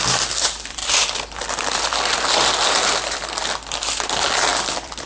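Thin plastic bags crinkling irregularly as small sealed bags of diamond-painting drills are handled and pushed into a larger clear plastic bag.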